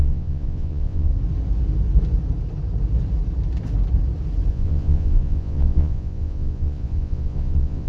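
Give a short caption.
Car driving on a rain-wet street, heard from inside the cabin: a steady low rumble of engine and tyres.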